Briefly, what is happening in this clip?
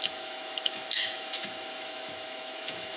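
ATV exhaust springs and vise-grip pliers clicking and clanking against metal as the springs are stretched onto the exhaust hooks. There are a few separate sharp knocks and clicks.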